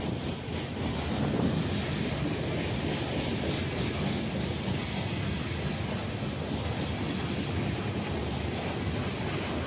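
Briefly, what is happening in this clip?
Covered hopper cars of a BNSF freight train rolling past, a steady rumble with the clickety-clack of wheels over rail joints and a continuous high hiss from the wheels on the rails.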